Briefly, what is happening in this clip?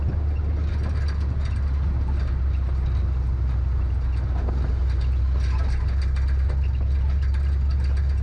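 The fuel-injected 427 cubic-inch big-block Chevrolet V8 of a 1969 Chevrolet C60 dump truck running under load while driving, a loud, steady, low drone.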